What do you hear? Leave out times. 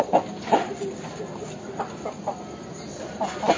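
Aseel chickens clucking: short, sharp clucks in quick bunches of two to four.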